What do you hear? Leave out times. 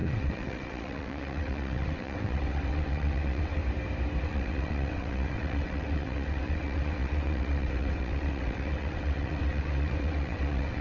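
KiHa 185 diesel multiple unit pulling into a station.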